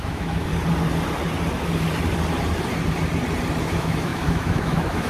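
Outboard motor running steadily with the boat under way, a constant low hum under the rush of the churning wake and wind on the microphone.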